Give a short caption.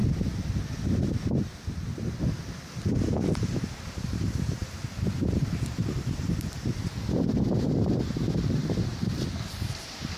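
Wind buffeting the camera microphone in irregular low rumbling gusts.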